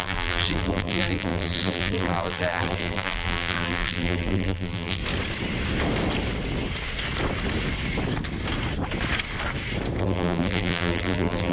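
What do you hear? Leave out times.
Wind buffeting the camera microphone over the continuous rumble and rattle of an enduro mountain bike's tyres and frame riding fast downhill over dirt, roots and loose gravel.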